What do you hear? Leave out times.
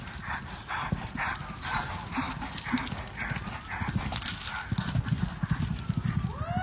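A ridden horse cantering on arena sand, its hooves landing in a steady rhythm of soft thuds.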